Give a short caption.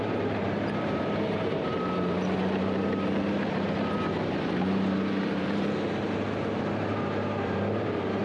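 Dump truck's diesel engine running, heard from inside the cab as the truck drives across a rough dirt field. The engine pitch climbs and drops several times.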